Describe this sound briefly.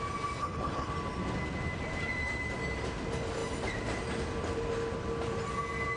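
New York City subway train running over an elevated flyover connection, its steel wheels squealing in several high, steady tones that come and go over the continuous rumble of the cars.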